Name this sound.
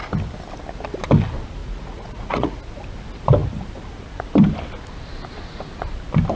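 boat hull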